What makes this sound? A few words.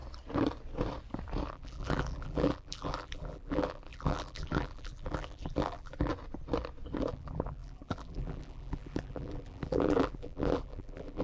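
ice chewing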